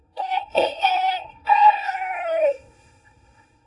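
A child's high-pitched wordless voice: a few short notes, then a long drawn-out note that slides down in pitch.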